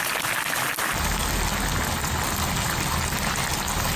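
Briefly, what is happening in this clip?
Pot of spicy braised chicken stew bubbling at a simmer, a dense patter of small pops and crackles.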